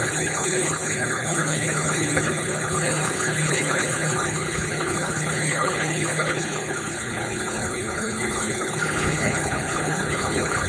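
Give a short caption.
Old drill press running, its spinning cutter machining the face of a cast-iron Fairbanks Morse engine cylinder head: a steady motor hum over a noisy cutting rasp.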